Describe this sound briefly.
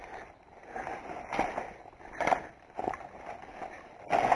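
Irregular rustling and swishing of leafy undergrowth brushed by someone pushing through forest vegetation, in uneven surges, with a few sharp clicks and snaps.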